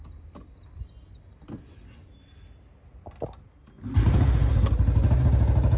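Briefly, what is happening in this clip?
Old Royal Enfield Bullet single-cylinder motorcycle engine being started: a few short knocks.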